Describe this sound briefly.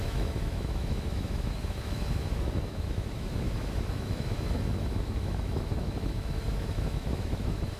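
Multirotor drone's motors and propellers whirring steadily as it hovers, heard through its onboard camera, with a faint steady high whine over a heavy rush of wind noise on the microphone.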